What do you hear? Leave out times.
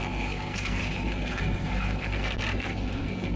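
Steady low hum and trickling water from a home aquarium, broken by scrapes and knocks of handling against the tank.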